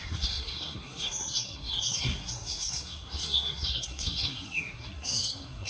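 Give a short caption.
Many small birds chirping and calling over a low rumble.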